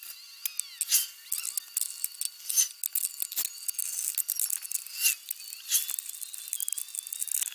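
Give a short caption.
Hands handling and fitting small parts: scattered light clicks, taps and scrapes, irregular throughout, over faint steady high-pitched tones.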